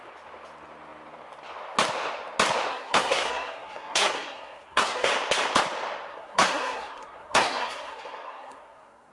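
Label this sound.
handgun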